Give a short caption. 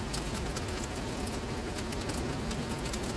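Rain falling into a puddle on a paved surface: a steady patter of many small, separate drop splashes over a constant low rumble.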